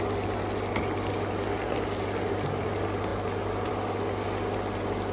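Oil sizzling and bubbling steadily as spinach-potato patties shallow-fry in a pan, with a couple of light knocks.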